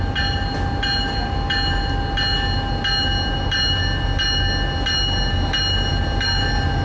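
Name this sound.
crossing bell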